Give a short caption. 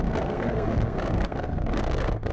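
Vehicle engine running at low speed, mixed with loud, rough wind buffeting on the mounted camera's microphone.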